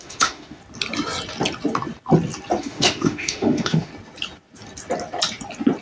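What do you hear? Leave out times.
Close-up eating sounds: scattered chewing and small clicks throughout.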